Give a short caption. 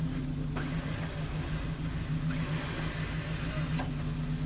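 Engine of an off-road vehicle stuck in mud, running steadily, with several louder surges of revving as it works to climb out, and a few sharp knocks.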